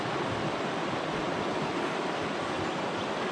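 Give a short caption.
Steady rush of a fast, shallow river running over a riffle of white water.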